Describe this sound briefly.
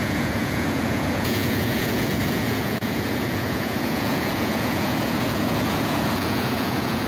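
Sea surf breaking and washing over a rocky shore, a continuous rush of water that swells and eases as each wave comes in.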